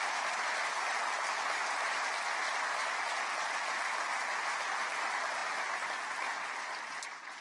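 Audience applauding steadily, dying away just before the end.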